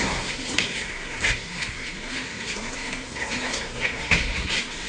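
Shredded wheat being crumbled and mashed by hand in a bowl: an irregular, faint crackle of small crunches.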